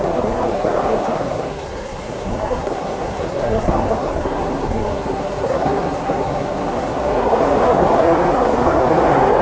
Hures-la-Parade, France - Wintry wind
A wintry wind in the firs. In the denuded lands, this morning is quite hostile.